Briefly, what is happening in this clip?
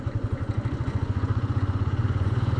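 Yamaha Vixion motorcycle's single-cylinder engine pulling away from low revs.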